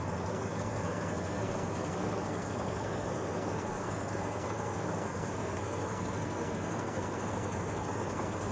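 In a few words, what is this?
rice harvester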